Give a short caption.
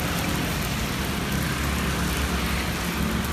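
Raw stuffed buns frying gently in oil in a wide iron pan, over a low steady hum.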